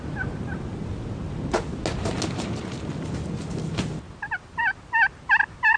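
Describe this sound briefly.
Gould's wild turkeys gobbling and calling.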